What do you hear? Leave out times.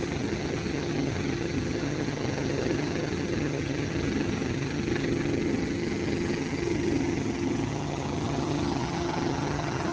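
Helicopter standing on a helipad with its engines running and main and tail rotors turning.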